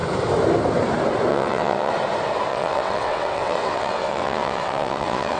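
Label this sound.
train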